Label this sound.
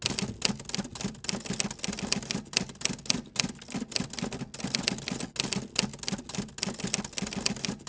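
clicking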